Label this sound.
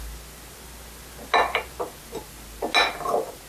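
pouring, fork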